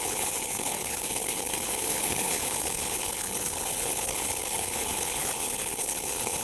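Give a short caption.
Steady crackle and hiss of a MIG welding arc from a three-phase TOPGUN MIG 315VS welder, set to about 22.5 volts and running 1 mm solid wire. The bead is being laid on 20 mm-thick steel plate and the arc holds evenly with no breaks.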